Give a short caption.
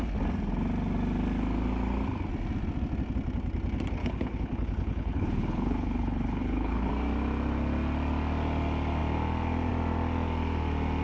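Kawasaki Brute Force 750 ATV's V-twin engine running under way through the snow.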